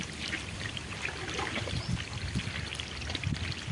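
Wet mud and shallow water squelching and splashing as hands dig through a drained pond bed, in irregular small splats with a few sharper ones near the end.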